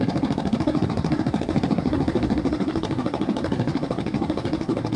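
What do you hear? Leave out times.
Antique John Deere two-cylinder tractor engine pulling hard under load against a weight-transfer sled, running at a steady pitch and growing gradually louder as it comes closer.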